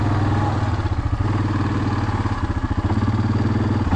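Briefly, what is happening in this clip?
ATV (four-wheeler) engine running steadily at low speed as it crawls through muddy, water-filled trail ruts.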